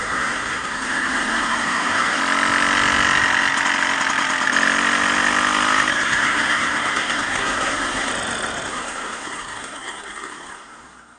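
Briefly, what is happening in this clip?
VéloSoleX 2200's 49 cc two-stroke engine running under way, its whine wavering up and down in pitch.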